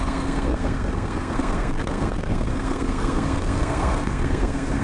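Motorcycle engine running steadily while cruising at around 100 km/h, with a low rumble and wind rush over the on-bike microphone.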